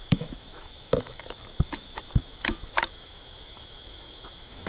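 Scattered sharp clicks and knocks from a Savage 93R17 bolt-action .17 HMR rifle being handled and readied to fire, the sharpest two in quick succession about three seconds in. Insects buzz steadily and high in the background.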